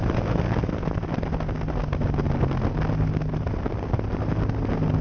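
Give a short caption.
Yamaha MT-07's parallel-twin engine running hard at speed, its pitch climbing and falling back several times, with wind rushing over the microphone.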